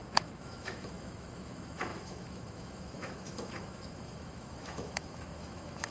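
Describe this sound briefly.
A steady high-pitched drone of insects, with occasional soft, irregular clicks from the ridden horse's hooves and tack on the arena sand.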